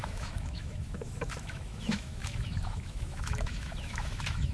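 Footsteps splashing through shallow water and mud in a flooded rice field, with scattered small clicks and splashes, over a steady low rumble of wind on the microphone.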